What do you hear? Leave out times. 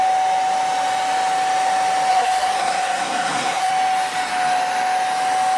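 Vacuum cleaner running steadily with its nozzle on the valve of a vacuum storage bag, drawing the air out of a bag of packed clothes.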